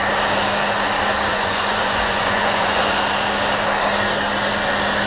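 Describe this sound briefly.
Hand-held hair dryer running steadily, blowing on wet hair, a constant whir with a low hum underneath.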